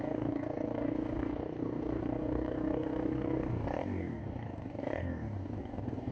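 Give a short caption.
Small off-road vehicle engine running at a steady speed on a gravel trail.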